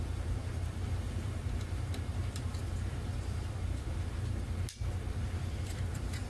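Small side cutters snipping the speaker's lead wires, a few short sharp clicks over a steady low hum, with one sharper click about five seconds in.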